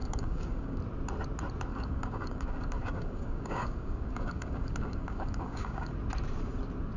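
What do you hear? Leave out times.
Stylus pen tapping and scratching on a touchscreen as words are handwritten, giving irregular quick clicks over a low steady room hum.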